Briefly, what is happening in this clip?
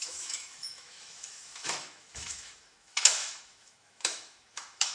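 EVO E-Dragon folding electric bike being folded and unfolded by hand: irregular metal clicks, clanks and rattles from its frame and parts.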